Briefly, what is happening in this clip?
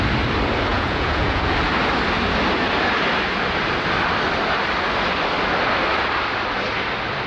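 Lockheed C-5M Super Galaxy's four General Electric F138 turbofan engines running loud during its landing rollout.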